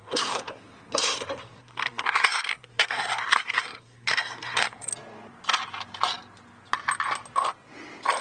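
Steel bolts and washers clinking and rattling as they are dropped into a small bowl: a string of sharp metallic clinks, about a dozen scattered over several seconds.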